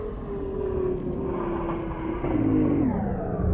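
Skateboard sliding down a long steel handrail: a continuous scraping grind with a ringing tone that slowly falls in pitch, growing louder about three seconds in.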